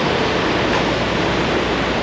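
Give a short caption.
Steady rumble of idling semi trucks, an even noise with no distinct events apart from a couple of faint ticks.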